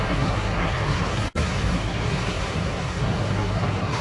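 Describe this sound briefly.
Diesel engine of a Bastion coastal missile launcher truck running steadily.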